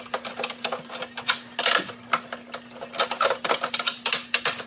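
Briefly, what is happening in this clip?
Screwdriver backing screws out of a clock's plastic back plate: a run of small irregular clicks and scrapes.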